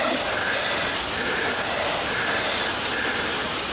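Insect chorus of crickets: a steady high-pitched trilling with fainter lower pulses repeating every half second or so.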